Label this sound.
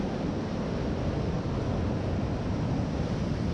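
rushing water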